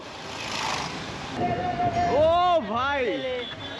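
Street traffic and wind noise while riding. From about halfway through come drawn-out vocal calls: a held note, then several rising-and-falling shouts.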